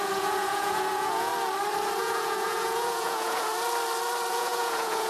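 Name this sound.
drone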